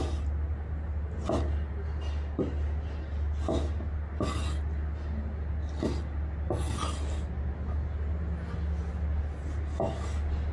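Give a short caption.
A knife chopping food on a cutting board.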